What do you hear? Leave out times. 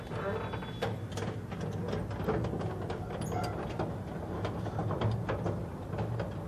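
Double hinged steel belt chip conveyor running: a steady low hum with frequent irregular clicks and clanks from the hinged belt plates.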